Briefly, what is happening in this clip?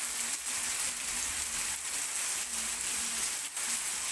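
Heavy rain pouring onto a paved street and its puddles: a dense, steady hiss of falling water.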